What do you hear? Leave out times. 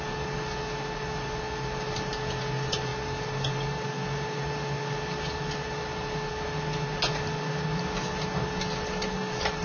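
Steady electrical hum with a thin whine over even hiss, with a few faint clicks scattered through.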